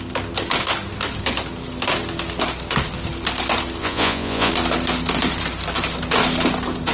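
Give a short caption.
Excavator's diesel engine running steadily while timber from the demolished building cracks, snaps and clatters.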